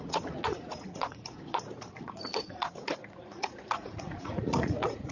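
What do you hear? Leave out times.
Horse's hooves clip-clopping at a walk on a hard street, a long run of sharp clicks, with voices in the background.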